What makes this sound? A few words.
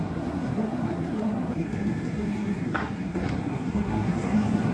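drilling rig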